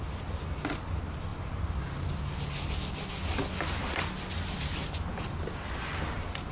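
Scratchy rubbing with a few sharp clicks, from hands working a small tabletop relief printing press and handling the print on its bed, mostly between about two and five seconds in, over a steady low hum.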